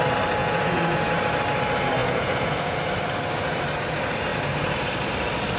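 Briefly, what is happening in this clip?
Model train running on the layout tracks: a steady rolling noise of wheels and motors with a faint steady hum.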